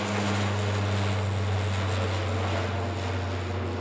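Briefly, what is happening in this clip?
C-130 Hercules four-engine turboprop flying over, a steady low propeller drone.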